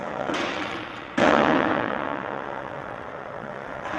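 A skateboard: a light clack about half a second in, then a loud landing impact about one and a half seconds in, followed by wheels rolling that slowly fades.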